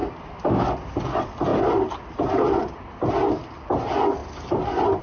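Repeated scraping or rubbing strokes on wood, about one and a half a second. Each starts with a sharp click and trails off into a brief rasp.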